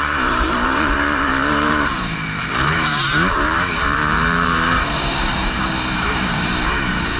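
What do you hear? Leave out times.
Motocross bike engine racing, revving up and down over and over as the throttle opens and closes through gear changes, heard close from a helmet-mounted camera.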